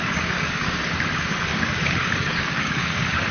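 Steady swamp ambience: an unbroken high insect drone over an even hiss, with a faint low rumble underneath.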